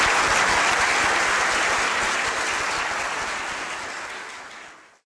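Audience applauding, the clapping slowly fading and then cutting off to silence about four and a half seconds in.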